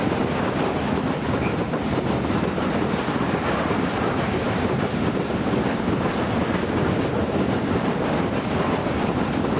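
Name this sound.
freight train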